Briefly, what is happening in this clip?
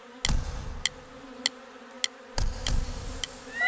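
Hand-played rhythm.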